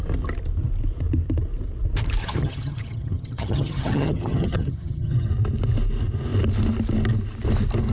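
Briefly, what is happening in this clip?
Boat under way: its motor runs at a steady hum, with rushing water and wind noise over it that comes and goes.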